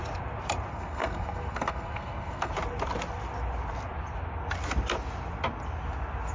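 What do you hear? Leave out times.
Scattered sharp metallic clicks and clinks of a wrench and metal parts being handled while wiring is connected in a car's engine bay, over a steady low rumble.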